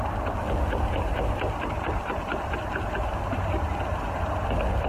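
A plastic hard card scraping and ticking as it tucks the edges of perforated window vinyl into a truck's rubber window trim: many faint, irregular little clicks. A steady low rumble sits under them.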